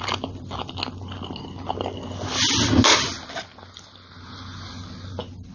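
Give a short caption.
Close-miked chewing and biting of a large burger, with soft wet clicks throughout.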